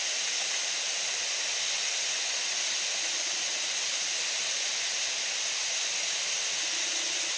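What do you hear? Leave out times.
Waterfall pouring over a rock face: a steady, unbroken rush of falling water.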